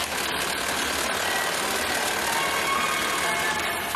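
Steady mechanical din of industrial sewing machines running on a garment-factory floor.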